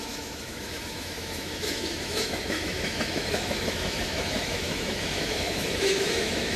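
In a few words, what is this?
freight train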